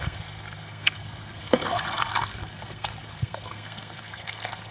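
Long flat metal ladle stirring boiling biryani rice in a large aluminium pot: liquid sloshing and bubbling over a steady low hum, with two sharp knocks of the ladle against the pot about one and just under two seconds in.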